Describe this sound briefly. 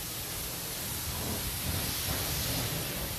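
Self-service car wash pressure-washer wand spraying a jet of water onto a car's body.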